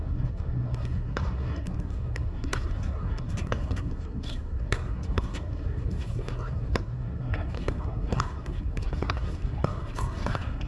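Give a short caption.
Pickleball rally: repeated sharp pops of paddles hitting the hollow plastic ball, with the ball bouncing on the hard court, over a steady low rumble. Faint voices come and go in between.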